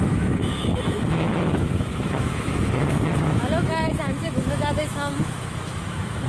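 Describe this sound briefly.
Motor scooter riding along a road: steady wind rush on the microphone over the engine, with voices talking at times.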